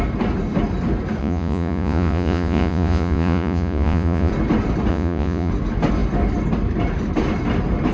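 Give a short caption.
Pacific Electric 'Blimp' interurban coach running along the track, heard from aboard: a steady low rumble with the wheels clicking over rail joints now and then.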